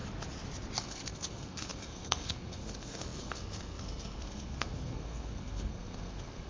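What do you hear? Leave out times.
Paper strip being folded back and forth along its crease lines, each fold pre-creased in both directions: faint, irregular crinkles and crackles.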